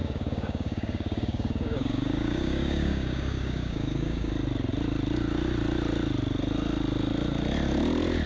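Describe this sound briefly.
Husqvarna dirt bike engine running throughout as it is ridden over rough single track, the revs rising and falling with the throttle. Occasional sharp knocks and clatter from the bike hitting rocks and roots.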